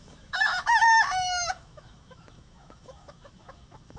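A rooster crows once, about half a second in: a short crow of just over a second that ends on a held, slightly falling note.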